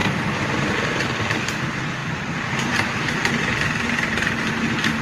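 N-scale model passenger train rolling past on its track: a steady rolling hum with scattered light clicks as the wheels cross the rail joints.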